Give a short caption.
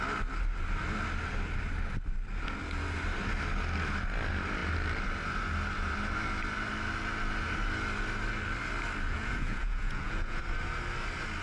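Can-Am DS450 quad's single-cylinder four-stroke engine running hard under race throttle, its pitch rising and falling as the rider accelerates and backs off, with a few brief cuts where the throttle is chopped.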